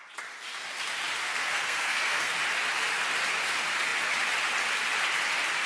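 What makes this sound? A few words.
audience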